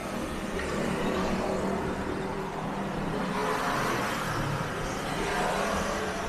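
Road traffic running by, with one vehicle passing close: its sound swells about four seconds in and fades soon after.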